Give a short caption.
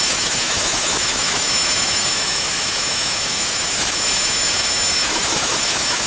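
Shapeoko XXL CNC router's trim-router spindle running at high speed, a steady high-pitched whine, as its bit cuts pockets in Baltic birch plywood, over the rushing hiss of dust extraction through the hose on the dust shoe.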